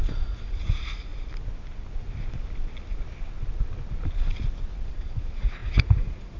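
Footsteps, knocks and rustling as someone moves through a sailboat's cabin, over a low rumble. There is a sharp knock about five and a half seconds in and another about a second later.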